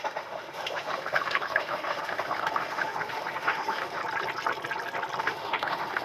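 Katla fish curry boiling hard in a wide kadai: a steady crackle of bubbles rising and popping in the thick gravy.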